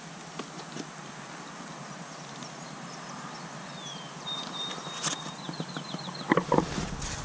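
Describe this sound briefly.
Plastic pillar trim in a car's cabin being pried and pulled loose by hand.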